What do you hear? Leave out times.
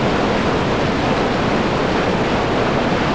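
Steady rushing of whitewater river rapids.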